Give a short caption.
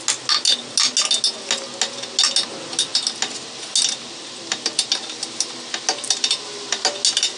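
A wrench clicking and clinking on a control-arm ball-joint nut as it is being undone.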